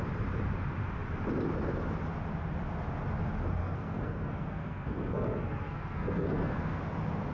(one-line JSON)
{"title": "under the Parmer Ln overpass, Austin TX", "date": "2010-03-25 06:41:00", "description": "sounds of the highway above as cars pass overhead", "latitude": "30.51", "longitude": "-97.78", "altitude": "249", "timezone": "Europe/Tallinn"}